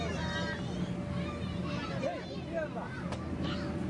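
Indistinct chatter of children and adults over the steady low hum of an inflatable bounce house's air blower.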